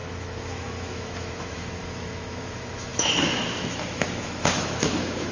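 Steady low hum of ventilation in a large metal-walled indoor hall. About halfway through comes a short noisy burst, then three or four sharp knocks over the next second or so.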